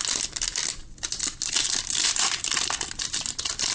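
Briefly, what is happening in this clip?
Foil wrapper of a Topps Chrome Update Sapphire Edition trading card pack being torn open and crumpled by hand.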